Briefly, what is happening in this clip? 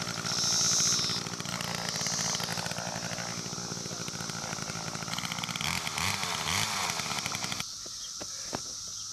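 Chainsaw engine revving hard, its pitch rising and falling over and over with several louder high-revving peaks.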